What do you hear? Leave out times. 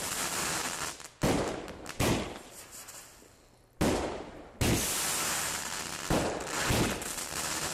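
A consumer fireworks cake firing its shots one after another.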